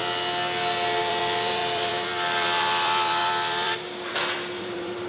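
Jointer with a Shelix helical carbide-insert cutterhead face-jointing a rough pine board, taking a light cut to flatten it. The cutting noise stops about three and a half seconds in as the board clears the cutterhead, leaving the machine's steady hum.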